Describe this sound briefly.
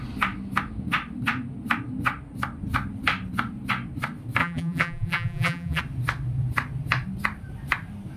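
Kitchen knife slicing a peeled cucumber on a plastic cutting board.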